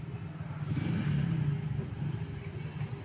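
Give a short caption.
Fridge compressor running under test with a steady low hum.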